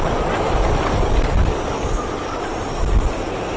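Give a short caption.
Storm-force wind battering the microphone in gusts with a heavy low rumble, and driving rain hissing across the boats.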